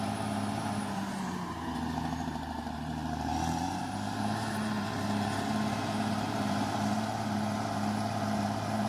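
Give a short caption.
CAT D6R XL crawler bulldozer's diesel engine running hard while dozing soil.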